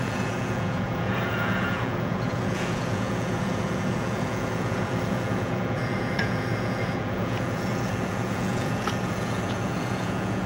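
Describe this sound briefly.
A CEM Discover-S microwave digestion system with its Explorer 48 autosampler running, giving a steady hum with several steady tones.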